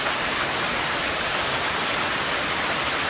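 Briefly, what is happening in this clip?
Steady rain falling, an even hiss with a fine patter of drops.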